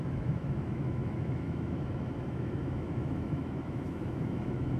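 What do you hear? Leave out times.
Semi truck's diesel engine and road noise droning steadily inside the cab while cruising.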